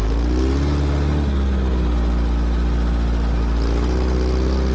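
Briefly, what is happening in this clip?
Sporting trials car engine running loud under throttle, its revs rising and falling several times. The revs are held highest and wavering through the later middle.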